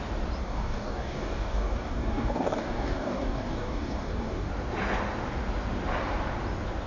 from/behind window, Mladinska, Maribor, Slovenia - pigeon, construction workers, auto and radio, me
morning times, late september 2013
27 September, 07:47